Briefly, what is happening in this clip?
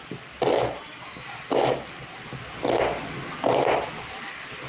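A knife slicing through a red onion on a plastic cutting board.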